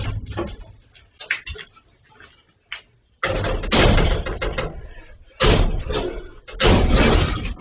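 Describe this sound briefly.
Heavy blows from a long wooden-handled striking tool hitting something hard.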